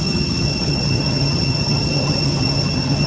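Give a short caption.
Insects droning: a steady, unbroken high-pitched whine over a low rushing background noise.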